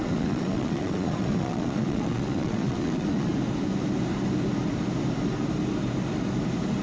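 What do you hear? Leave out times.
Steady hum and whir of electric trains standing at the platform, with a murmur of passengers' voices underneath.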